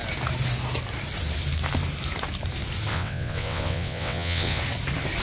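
Open bonfire of dry brush and household trash burning, with a steady hiss and small irregular crackles and pops.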